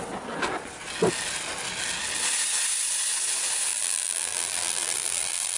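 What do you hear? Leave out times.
Oxy-fuel cutting torch hissing steadily as it cuts through sheet metal.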